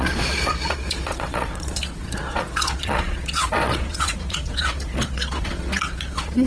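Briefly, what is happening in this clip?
Close-up chewing of juicy pickle slices.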